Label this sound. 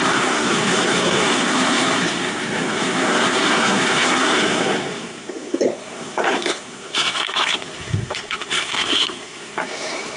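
camera handling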